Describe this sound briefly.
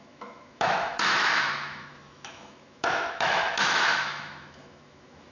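Brass mallet striking a wood chisel to chop out a stopped groove in a board by hand.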